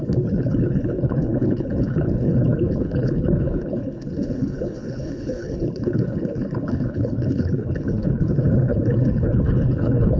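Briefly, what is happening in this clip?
Muffled underwater sound from a scuba dive: a low, steady rumble of water.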